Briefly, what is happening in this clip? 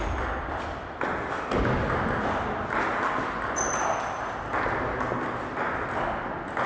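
Table tennis ball clicking back and forth against the bats and the table during rallies, a quick irregular string of sharp ticks.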